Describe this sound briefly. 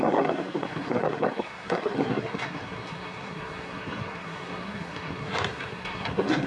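A JCB 3DX backhoe loader's diesel engine runs under load while the backhoe digs, swelling louder a few times, with scattered knocks and clanks of the bucket and earth.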